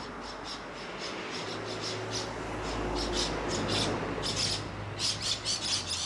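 A wooden spoon stirring thick curry in a cast-iron camp oven, with birds squawking again and again over it. A low hum swells up in the middle and fades out.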